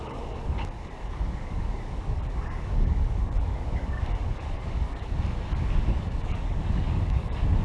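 Wind buffeting the action camera's microphone: a gusty low rumble that rises and falls.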